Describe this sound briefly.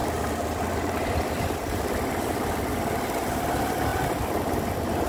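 Motorcycle engine running at a steady, low, even speed.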